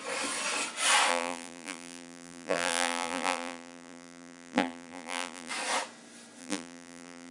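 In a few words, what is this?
bench scraper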